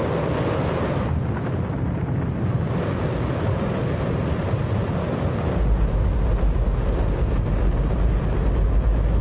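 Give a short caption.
Rocket engine firing on a test stand.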